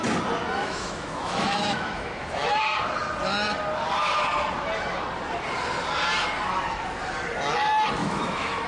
Kansas State Fairgrounds, E 20th Ave, Hutchinson, KS, USA - Southwest Corner, Poultry Building
A Chinese white goose talks and eats. Other poultry are heard in the background. Stereo mics (Audiotalaia-Primo ECM 172), recorded via Olympus LS-10.
9 September, 15:57